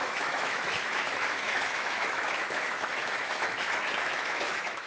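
Audience applauding steadily, fading slightly near the end.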